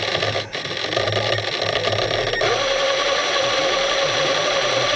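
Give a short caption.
Underwater sound in a deep dive pool: a steady machine-like hum and hiss, with the low burble of divers' scuba regulators exhaling bubbles now and then.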